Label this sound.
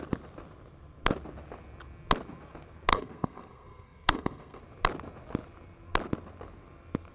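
pyrotechnics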